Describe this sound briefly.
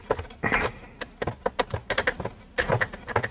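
Irregular clicks, taps and small knocks of hard plastic as the knitting machine's plastic housing is handled and its bottom screws are undone.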